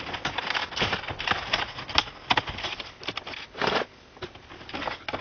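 Irregular plastic clicks and crackles as the Jeep Gladiator's dash trim is pried at with plastic trim tools and the tools are handled in their plastic tray, with a louder clatter about three and a half seconds in.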